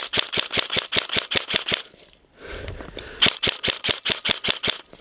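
Airsoft rifle firing in full-auto bursts, sharp shots at about ten a second: one burst cuts off about one and a half seconds in, and a second shorter burst follows about a second later.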